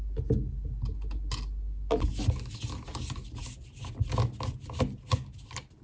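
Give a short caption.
Hand screwdriver turning out small screws from a cordless driver's metal gear housing: scraping, soft clicks and irregular knocks as the tool is handled on a workbench.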